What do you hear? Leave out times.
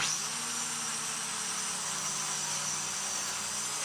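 Handheld 4-inch electric cutter with its blade sawing along a wooden plank.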